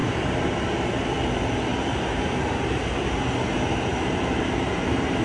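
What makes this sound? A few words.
gas torch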